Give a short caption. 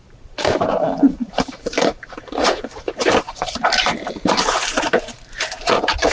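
A small cardboard product box being opened and its contents unpacked by hand.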